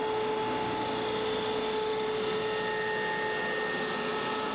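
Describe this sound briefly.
Push-pull Tze-Chiang express train rolling slowly past along the platform as it pulls in to stop.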